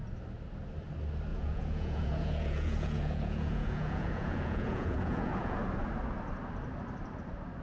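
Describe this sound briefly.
Street traffic: several motor vehicles pass one after another, each swelling and fading over a steady low rumble.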